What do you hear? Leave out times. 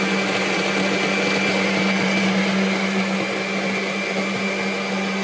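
Electric jug blender running steadily with a constant motor hum and whine, pureeing chopped watermelon into juice with no water added.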